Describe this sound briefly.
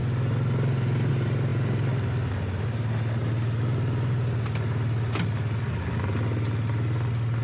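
Utility vehicle's engine running steadily as it drives along a gravel trail, with a few sharp knocks and rattles from bumps.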